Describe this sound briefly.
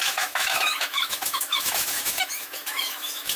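Irregular clicks, knocks and small squeaks of kitchen cabinet doors and panels being handled and fitted, with no power tool running.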